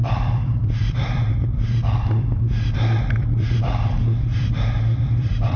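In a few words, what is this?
breathing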